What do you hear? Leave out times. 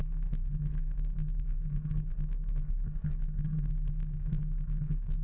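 Steady low rumble of the mountain bike rolling over a dirt and gravel trail, with wind buffeting and vibration through the handlebar-mounted camera.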